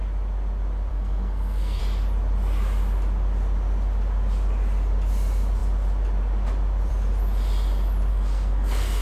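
A deep, steady rumbling drone with a hiss over it, swelling twice into airy whooshes, once about a quarter of the way in and again near the end.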